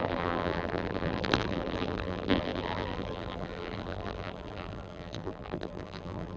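Steady road noise inside a vehicle driving on a wet highway: engine and tyre rumble with tyre hiss from the wet road, easing off gradually. A sharp knock about one and a half seconds in and another about two and a half seconds in, then scattered light ticks near the end.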